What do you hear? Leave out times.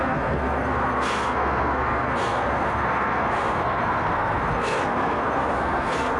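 Steady rushing noise with scattered light taps and knocks as hands grab the holds of an artificial climbing wall.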